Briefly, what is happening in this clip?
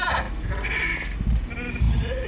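A group of people chatting and laughing indistinctly.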